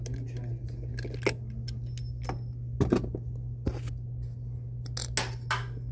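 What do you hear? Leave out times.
Scattered sharp metallic clicks and clinks as the old valve stem, brass coupling and bracket are worked loose by hand.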